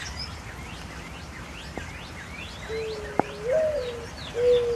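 Backyard birds chirping in quick short notes, joined about three seconds in by a low, steady cooing call, with a few sharp taps, one loud tap about three seconds in.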